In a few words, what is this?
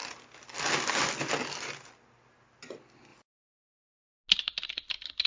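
plastic bag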